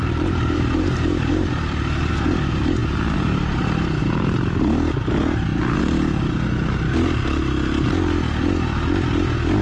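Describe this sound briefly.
Motorcycle engine running without a break while being ridden, its revs rising and falling again and again.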